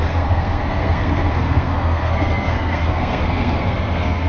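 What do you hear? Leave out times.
Steady low drone of a highway coach's engine and road noise heard inside the moving bus, with a thin high whine wavering slightly in pitch above it.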